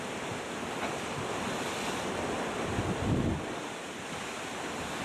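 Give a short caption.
Steady rush of sea surf on a rocky volcanic shore, mixed with wind buffeting the microphone.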